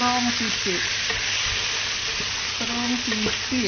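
Pea eggplants frying in hot oil in a wok with a loud, steady sizzle, stirred with a spatula; they have just gone into the pan.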